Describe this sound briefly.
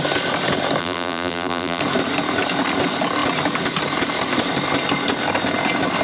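4-inch scale Foster steam traction engine running and driving under steam, a continuous mechanical clatter with its iron wheels rolling over gravel.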